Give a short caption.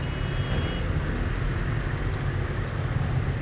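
Heavy rain pouring down on a wet street while cars and a truck drive slowly past, with a steady low engine hum under the hiss of the rain.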